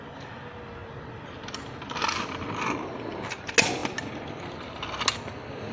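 Metal kick scooter handled close by: a scraping rattle, then a few sharp metallic clacks, the loudest about four seconds in.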